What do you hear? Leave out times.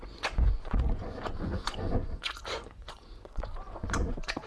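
A person eating close to the microphone, chewing and biting through mouthfuls of braised pork belly (humba) and rice, with irregular mouth clicks and smacks.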